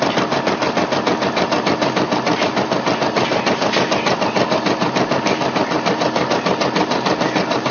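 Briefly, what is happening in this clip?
Brother SE425 embroidery machine running steadily while embroidering a design, its needle striking in a fast, even rhythm.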